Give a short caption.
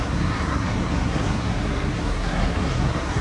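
Steady wind buffeting the microphone aboard a car ferry under way, mixed with the rush of sea water along the hull.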